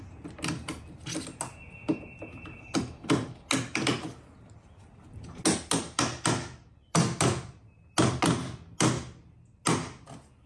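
Claw hammer tapping bolts through the tight-fitting holes of a plastic dinghy-wheel bracket: a series of sharp taps in quick groups, starting about two and a half seconds in, after some lighter clicks of the bolts and bracket being handled.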